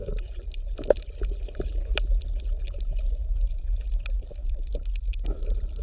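Water bubbling and trickling, with many small irregular pops and drips over a steady low hum.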